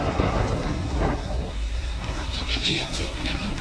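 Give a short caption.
Wind buffeting an action camera's microphone as a cyclocross bike rides over a grass course.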